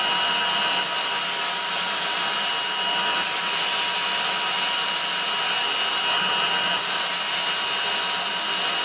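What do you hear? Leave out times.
Glass-bead blast cabinet gun hissing steadily as compressed air drives glass beads onto a die-cast aluminium model engine crankcase, with a faint steady whistle.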